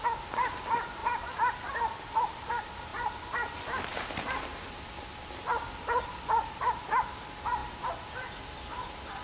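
Distant mixed-breed scent hounds baying in a quick series of yelps, about three a second, as they give tongue on a hare's trail. The baying stops for a few seconds midway, resumes, then fades.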